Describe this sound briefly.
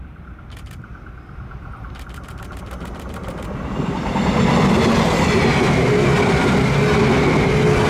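485-series 'Resort Yamadori' electric train approaching, with a rumble that grows louder and runs of sharp clicks from the wheels and rails.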